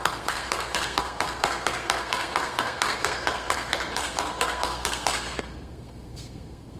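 A single person clapping hands in a steady even rhythm, about four to five claps a second, stopping about five and a half seconds in.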